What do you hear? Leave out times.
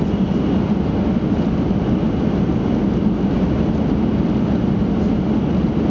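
Kyushu Shinkansen 800 series train running at speed through a tunnel, heard inside the passenger cabin: a loud, steady, unchanging rumble.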